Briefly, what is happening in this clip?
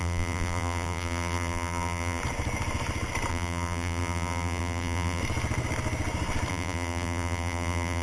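A dirt bike engine idling steadily and fairly quietly.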